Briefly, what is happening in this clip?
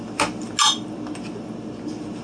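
A metal spoon clinking and scraping against a glass Pyrex measuring cup and mixing bowl while scooping sour cream, in several separate sharp knocks.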